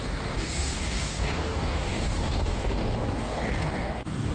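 Steady outdoor rumble of wind and BMX bike tyres rolling over a dirt jump track, with a few faint knocks.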